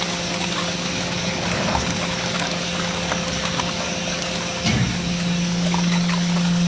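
Hydraulic baling press's piston-pump power unit running with a steady hum. About four and a half seconds in, a short knock sounds and the hum grows louder.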